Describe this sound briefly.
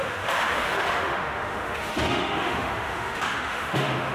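Ice hockey play close to the goal: skates scraping the ice under a steady rink noise, with about five sharp clacks of sticks and puck.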